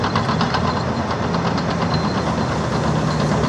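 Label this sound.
construction machinery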